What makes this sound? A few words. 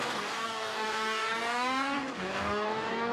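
race car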